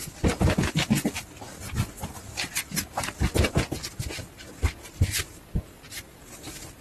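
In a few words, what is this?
bedding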